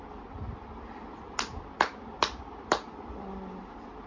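Four sharp hand claps, evenly spaced about half a second apart, starting a little after one and a half seconds in.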